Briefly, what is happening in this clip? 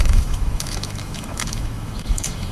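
Clear paint-protection film crinkling and crackling as it is peeled by hand off a car's painted bumper, with scattered small clicks where glue holds it to the paint.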